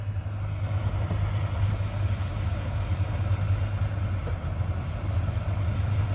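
Handheld butane jet torch burning with a steady hiss as it shrinks heat-shrink tubing over a cable at an Anderson plug. The hiss cuts off suddenly near the end.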